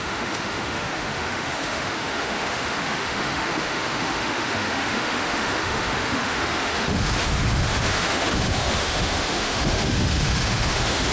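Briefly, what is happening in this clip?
Waterfall rushing.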